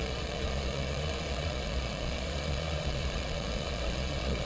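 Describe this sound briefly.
Steady background hiss and hum of a small room.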